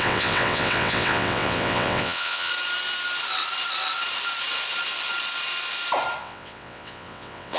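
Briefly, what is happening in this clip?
Hand ratchet clicking in short runs on exhaust manifold bolts.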